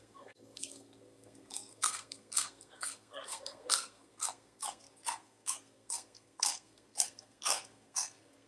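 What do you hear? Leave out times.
Wet chewing and mouth clicks of a person eating chicken biryani by hand.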